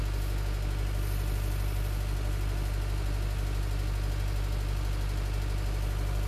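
An engine on a fishing boat running steadily, a low even drone that does not change in pitch or level.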